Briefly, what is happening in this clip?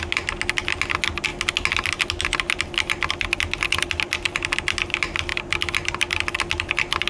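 Steady fast typing on a Geonworks Frog mechanical keyboard with Gateron Clear linear switches, stems lubed with Krytox 205g0, mounted in an aluminum plate with CRP Desko keycaps.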